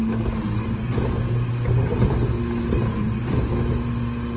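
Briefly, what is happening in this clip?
Mack LR rear-loader garbage truck with a Leach Alpha III body idling while its cart tipper dumps a wheeled cart into the hopper, with bangs and clatter of the cart and trash.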